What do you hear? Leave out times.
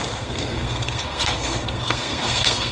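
A few faint, short crackles and rustles of a diamond-painting canvas and its plastic protective film being handled and smoothed on a tabletop, over a faint low hum.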